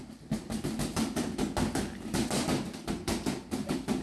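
A rubber balloon on an elastic band being slapped again and again by hand, a rapid run of thumps about five a second.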